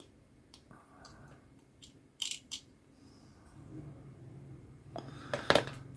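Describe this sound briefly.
Small plastic model-kit parts clicking and tapping faintly as they are handled.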